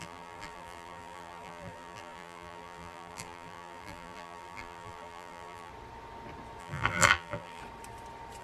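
Light scattered clicks of a baitcasting reel's metal parts being worked by hand, then a short clatter about six and a half seconds in as the reel is set down on a wooden bench.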